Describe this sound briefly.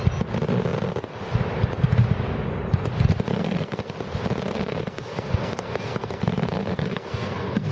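Aerial firework shells bursting one after another in a dense, unbroken barrage of overlapping bangs.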